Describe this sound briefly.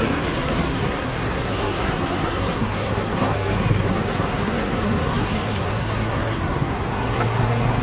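Asian honey bees (Apis cerana) buzzing in a steady low hum around an opened hive box.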